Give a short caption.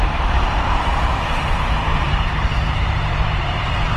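Jet engines of an Airbus A330neo, Rolls-Royce Trent 7000 turbofans, running at high power.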